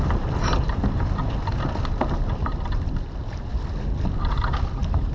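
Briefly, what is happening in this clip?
Wind buffeting the microphone of a sailboat under way, with water rushing along the hull; scattered faint crew voices and gear sounds come and go.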